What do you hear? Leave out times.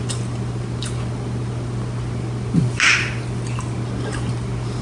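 Close-up eating sounds: a few sharp mouth smacks or bites.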